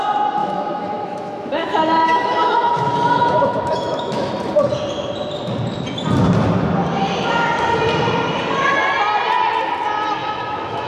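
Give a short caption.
A handball bouncing and thudding on a wooden sports-hall floor, with many high-pitched shouts and calls from young players echoing in the hall.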